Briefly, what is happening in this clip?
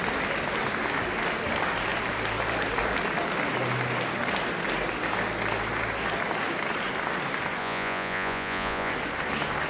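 Concert audience applauding steadily, a dense even clapping that holds at the same level throughout.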